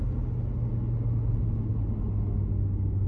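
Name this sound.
car engine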